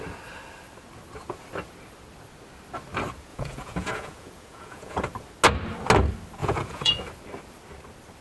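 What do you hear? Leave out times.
Plastic rear luggage-compartment back trim panel of a Lexus IS200t being pulled loose by hand: scraping and rustling of the panel, with irregular sharp snaps as its push-in clip tabs pop free.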